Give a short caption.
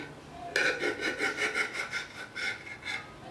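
A metal blade sawing and scraping through the tin lid of a can as it is cut open by hand. Spells of quick, repeated strokes.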